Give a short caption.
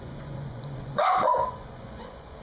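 Small white curly-coated dog barking at a portrait it is frightened of.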